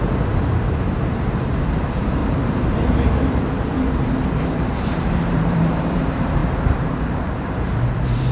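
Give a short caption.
Steady low rumble of a car running, heard from inside the cabin, with road and traffic noise around it.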